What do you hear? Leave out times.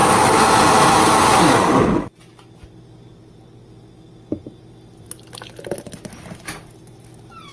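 Blendtec blender blending frozen fruit and carrots into a smoothie.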